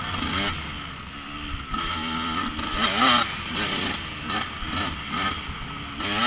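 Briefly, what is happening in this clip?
Off-road racing motorcycle engine, heard up close, revving up and falling back again and again as the rider accelerates and backs off through the course, with several loud rushes of noise along the way.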